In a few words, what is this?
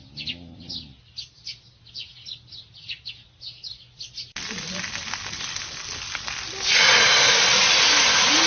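frying pan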